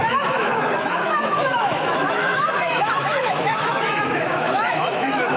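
A crowd of lawmakers' voices talking over one another in a large parliamentary chamber, a steady babble of many people at once amid a commotion on the chamber floor.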